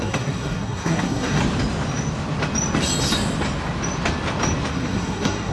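Loaded freight flatcars carrying steel pipe rolling past, with a steady rumble, wheels clicking over rail joints, and a few short high squeals from the wheels, the strongest about three seconds in.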